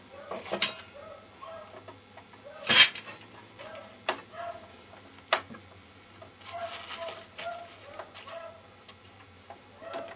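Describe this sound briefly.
Small metallic clicks and clinks of screws and a hand tool as the screws of a 16 mm projector's rear cover plate are fitted.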